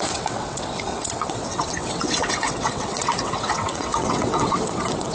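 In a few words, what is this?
pouring water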